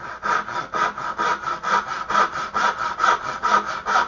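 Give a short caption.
Hand backsaw cutting down a line in a board for a finger joint: a short starting stroke.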